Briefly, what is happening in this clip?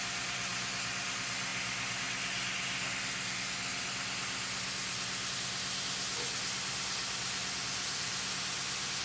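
Stone bridge saw's water-cooled diamond blade cutting a block of Takine granite, running steadily: a motor hum under the hiss of the blade grinding through the stone.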